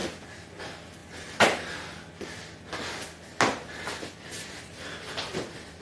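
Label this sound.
burpees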